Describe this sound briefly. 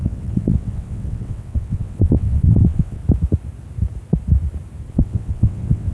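Dull, irregular thumps and knocks over a low, steady rumble: handling noise and footsteps picked up by a phone microphone as it is carried across rocks.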